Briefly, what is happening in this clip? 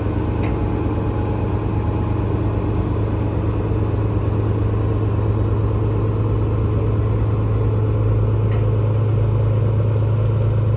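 Diesel shunting locomotive's engine running with a steady low drone as it hauls a train of tank wagons.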